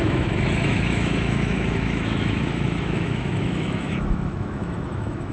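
Diesel-electric locomotive (KAI CC 206 class) running steadily as it pulls away down the line, its engine rumble slowly fading with distance.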